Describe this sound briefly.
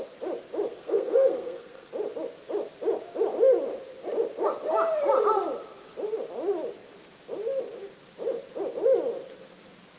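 Barred owls calling.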